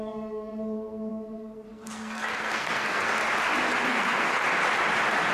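Male vocal ensemble holding the final chord of a Georgian chant over a low sustained note, dying away about two seconds in. Audience applause then breaks out and builds.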